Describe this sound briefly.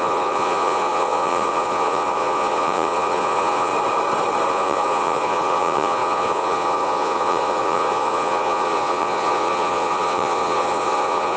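Steady, unbroken rushing hiss of gas around a 1905 Reid hot-tube two-cycle oilfield engine, from its propane hot-tube burner or its air starter, with no regular firing beats from the engine.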